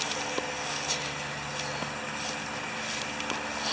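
Steady low hum with a faint droning tone that fades out about halfway through, and a few light ticks.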